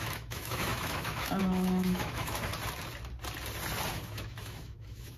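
Scissors snipping and a plastic mailer bag rustling and crinkling as a package is cut open, with short clicks throughout. About a second in, a brief hummed note from the woman opening it.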